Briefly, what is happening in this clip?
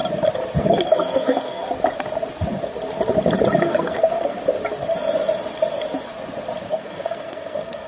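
Scuba regulator breathing heard underwater.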